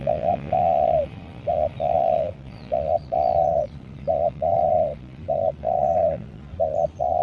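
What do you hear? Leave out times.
Spotted dove cooing.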